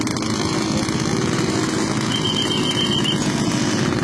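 Motorcycle engines running steadily and loudly. About halfway through comes a quick run of high beeps lasting about a second.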